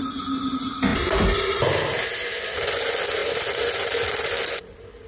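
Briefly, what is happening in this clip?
Two clicks as the Mycook Touch jug's lid is unlocked and lifted.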